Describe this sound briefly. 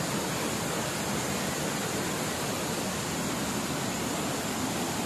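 Water rushing steadily over the rocks of a shallow stream.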